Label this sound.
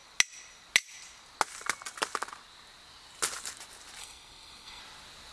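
fire steel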